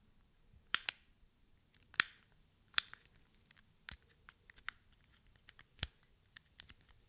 Sound effects > Other mechanisms, engines, machines
Lighter button being clicked
One of them barbecue lighters